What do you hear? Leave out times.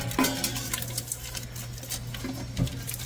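Frozen whole chicken knocking against the inside of a speckled enamel stock pot as it is handled out of its bag. There are sharp clunks in pairs.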